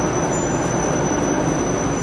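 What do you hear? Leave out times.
Tea-factory machinery running: electric-motor-driven CTC rollers and leaf conveyors make a loud, steady mechanical din with a constant high whine.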